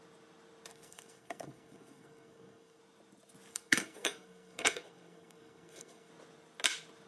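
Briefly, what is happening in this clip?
Compact router running steadily with a constant whine as it cuts grooves into an MDF sheet along a guide rail.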